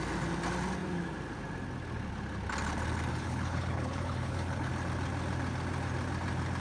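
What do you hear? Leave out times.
Cat D6B bulldozer's diesel engine being turned over from the dash.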